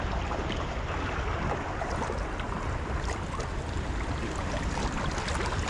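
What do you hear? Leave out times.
Wind buffeting the microphone over sloshing and splashing sea water.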